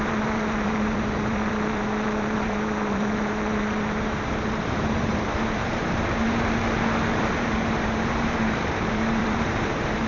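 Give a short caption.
Radio-controlled model airplane's motor and propeller running steadily, heard from a camera mounted on the plane. The hum shifts slightly in pitch with throttle over a constant rush of wind noise.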